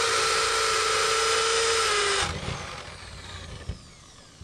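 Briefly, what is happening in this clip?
Corded hammer drill boring up through wooden floor framing, running at a steady high speed.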